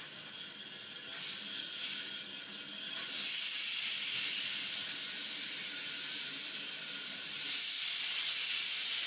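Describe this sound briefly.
A 1919 Hawthorn Leslie industrial steam locomotive runs in, its sound growing steadily louder as it nears.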